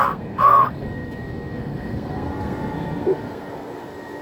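A bird gives two short, loud calls about half a second apart, over the steady wash of ocean surf. From about halfway through, a faint tone rises and then holds steady.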